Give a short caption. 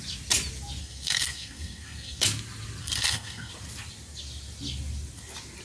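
Repeated sharp strikes of a digging tool into the ground as bamboo shoots are dug up.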